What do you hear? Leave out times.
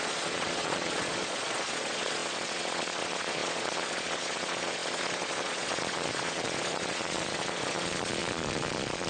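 Two impact wrenches hammering together, a continuous rattling impact noise as they drive long threaded rods into wood.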